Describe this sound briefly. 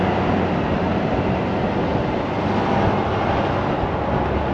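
Steady road and wind noise from a Chevrolet Silverado 2500 pickup towing a caravan along a dirt track, tyres rolling and the engine running underneath.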